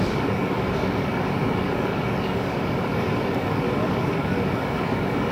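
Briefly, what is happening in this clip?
Steady, even low rumble of outdoor background noise, with no distinct events standing out.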